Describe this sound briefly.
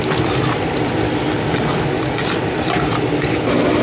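Onions and meat with brown gravy sizzling steadily in a stainless steel saucepan on a gas stove, while a spatula stirs and scrapes, knocking sharply against the pan several times in the first two-thirds.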